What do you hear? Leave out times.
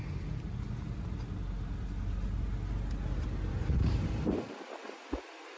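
Car engine idling, a steady low rumble heard from inside the cabin.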